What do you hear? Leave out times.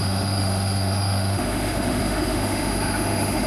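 Komatsu PC75 mini excavator's diesel engine running steadily as it works dirt.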